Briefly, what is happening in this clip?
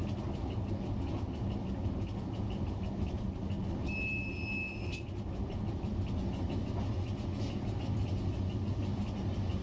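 ČSD class 754 diesel-electric locomotive under way, heard from inside its cab: the V12 diesel engine runs with a steady low drone over the rumble of wheels on rail.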